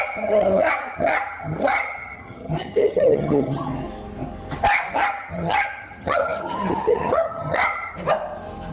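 Small puppy barking over and over in short, sharp barks, about one or two a second, at a toy mouse.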